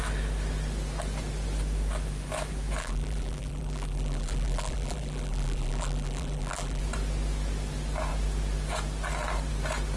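Palette knife scraping whipped spackle texture paste across a stencil on a card book cover: short, irregular scrapes and light clicks, one sharper click about six and a half seconds in, over a steady low hum.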